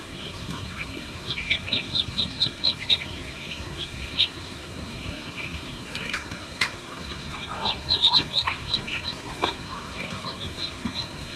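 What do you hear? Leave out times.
A flock of ducklings and chicks peeping, short high peeps coming in quick clusters again and again.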